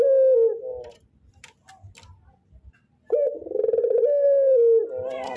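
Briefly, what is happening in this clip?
Barbary dove (ringneck dove) giving its rolling, laughing coo in repeated bouts.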